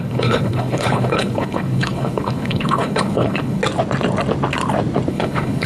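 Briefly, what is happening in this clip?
Close-miked chewing and mouth sounds of someone eating fried rice: many small wet clicks.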